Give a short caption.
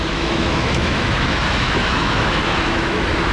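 City street traffic on a wide road: cars passing, a steady rumble of engines and tyres that grows a little louder later on as vehicles go by.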